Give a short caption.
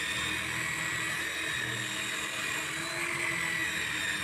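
Handheld power buffer running steadily with a round buffing stone pressed against a tubeless tyre's inner liner, grinding the rubber around a puncture to prepare it for a patch.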